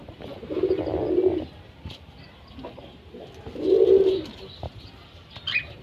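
Lakha pigeons cooing: two low, rolling coos about a second long each, about three seconds apart. This is a puffed-up male's courtship cooing toward its mate.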